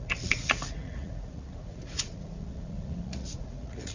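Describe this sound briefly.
Washi tape being cut into small pieces and pressed onto paper planner pages: a scattering of soft clicks, snips and rustles.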